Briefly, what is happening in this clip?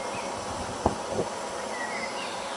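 Steady outdoor background noise from an urban roadside site.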